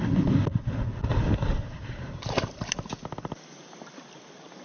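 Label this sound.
fish splashing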